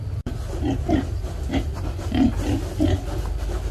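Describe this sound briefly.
Several hungry pigs grunting in a pen.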